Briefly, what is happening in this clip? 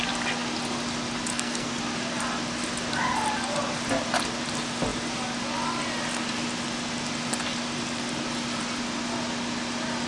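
Smoked pork shoulder being pulled apart by gloved hands in a stainless steel pan: soft tearing of the meat with a few sharp clicks and knocks against the pan. Under it runs a steady machine hum.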